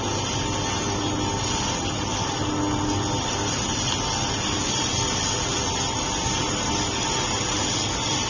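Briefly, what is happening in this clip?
Ultrasonic cleaning bath and small water-circulation pump running together: a steady high hiss with a low hum beneath it.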